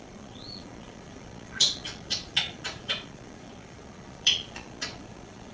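African grey parrot giving short, sharp, high-pitched chirps and clicks: a quick run of about five, then three more a second and a half later.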